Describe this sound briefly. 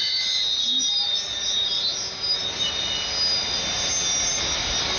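Ralli Wolf RW-125 electric marble cutter switched on and run through a wooden stick, its blade spinning with a loud high-pitched whine and grinding as it cuts the wood.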